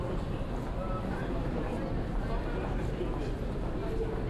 Düsseldorf, HBF, Haupteingangshalle - düsseldorf, hbf, haupteingangshalle
At the main entrance of the main station.
soundmap nrw: social ambiences/ listen to the people - in & outdoor nearfield recordings